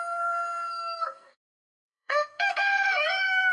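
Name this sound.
rooster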